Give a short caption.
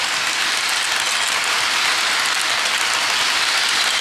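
HO scale model freight train rolling past on its track.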